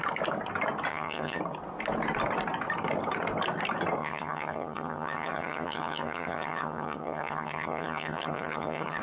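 Glass marbles and golf balls rolling down a sloped wooden OSB course: a continuous rolling rumble on the board, dotted with many quick clicks and knocks as the balls strike the wooden blocks and rails.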